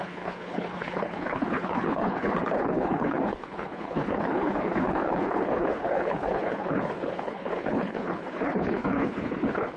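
Horses' hooves clattering and stamping on dirt, cut off abruptly about three seconds in. Then the scuffling, blows and thumps of a fistfight run through the rest, over a crackly old film soundtrack.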